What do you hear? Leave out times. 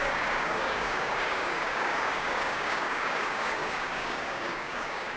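Concert audience applauding.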